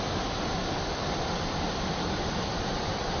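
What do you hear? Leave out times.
Kapila Theertham waterfall's steady rushing noise.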